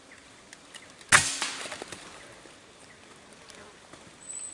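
A single air rifle shot: one sharp crack with a short fading tail.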